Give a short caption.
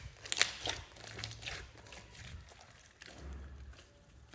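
Hands kneading and squeezing a large mass of glitter slime.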